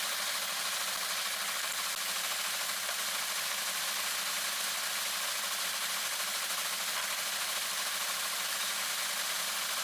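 Metal lathe running: a steady, even machine noise that is thin and hiss-like, with little low rumble.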